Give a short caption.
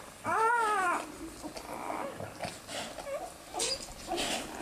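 Newborn Australian Shepherd puppy crying: two high-pitched squealing cries.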